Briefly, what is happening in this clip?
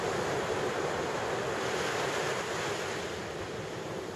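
Ocean surf breaking onto a sandy beach.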